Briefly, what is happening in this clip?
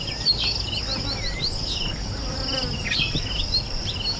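Insect chorus in the bush: a steady high-pitched trilling, with many short, high chirps over it.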